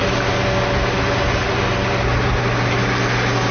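Steady low electric hum with a faint even hiss, the sound of a fan or air-handling motor running in a small room.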